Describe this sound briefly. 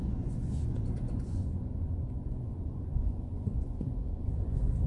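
A car driving on a wet street, heard from inside the cabin: a steady low rumble of engine and tyres.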